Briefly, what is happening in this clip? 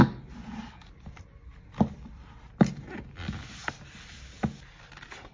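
Paper rustling, sliding and crinkling as loose sheets of ephemera are handled and laid into a paper journal, broken by irregular sharp taps and knocks on the desk.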